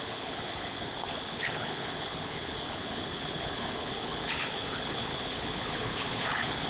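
Insects droning steadily in a high pitch, with a few short sharp sounds about one, four and six seconds in.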